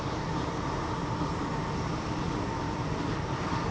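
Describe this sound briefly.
Electric commuter train running, heard from inside the carriage.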